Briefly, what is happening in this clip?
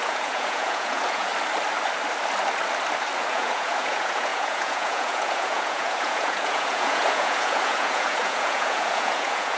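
Stream water running steadily, an even rushing hiss with no breaks.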